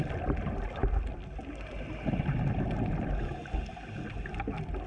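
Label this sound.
scuba bubbles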